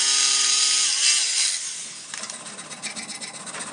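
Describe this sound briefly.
Electric jigsaw cutting wood in short runs, its motor whine rising at each start and falling as it stops.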